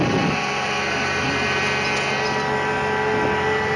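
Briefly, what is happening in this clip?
Crane engine running steadily under load, with a steady high whine, as it hoists a bungee-jump cage on its cable.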